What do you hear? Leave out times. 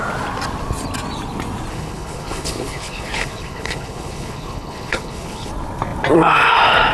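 A steel wrench working the hub retaining nut of a small horizontal wind turbine: scattered sharp metal clicks and taps.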